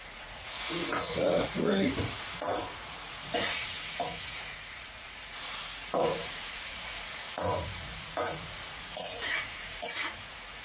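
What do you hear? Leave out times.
Perforated metal spatula scraping and clacking against a steel wok as beef and vegetables are stir-fried, the food sizzling in the hot pan.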